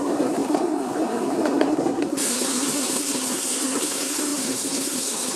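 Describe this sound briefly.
Ride-on live steam locomotive and its riding car rolling along miniature track: a steady rumble of wheels on the rails with light clicks from the rail joints.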